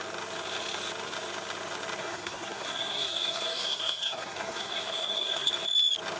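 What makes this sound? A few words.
lathe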